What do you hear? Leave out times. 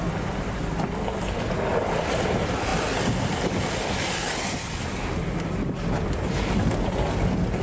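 Steady rumble of a vehicle on the move, road and engine noise heard from inside the cabin, mixed with wind noise on the microphone.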